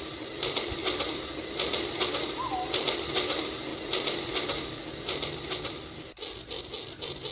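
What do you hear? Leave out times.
Model train running on its track with a fast, even clatter.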